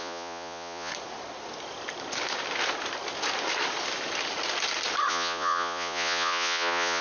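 Footsteps and movement rustling and crunching through dry fallen leaves, irregular and loudest about three and a half and six and a half seconds in. A bird calls twice in quick succession a little after four and a half seconds in.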